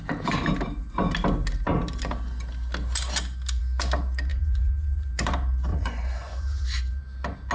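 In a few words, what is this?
hand tools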